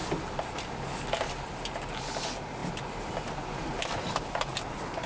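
Four-wheel-drive vehicle driving over a rough, rutted dirt track, heard from inside the cab: a steady engine and road noise with frequent knocks and rattles as the body jolts over the ruts.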